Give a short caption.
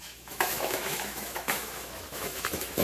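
A husky tearing and chewing a cardboard box with its teeth.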